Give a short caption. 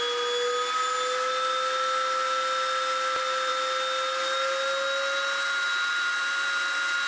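Hericaine H11 cordless stick vacuum's motor running with a steady whine that steps up in pitch several times as it is switched through its speed settings.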